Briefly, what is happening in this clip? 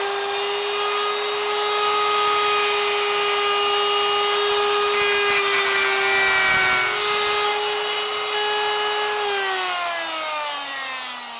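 Plunge router with a straight bit and template guide, preceded by a few light clicks as the depth stop is set. It starts up with a fast rising whine and runs at a steady high pitch while it cuts a hinge mortise into a wooden door edge.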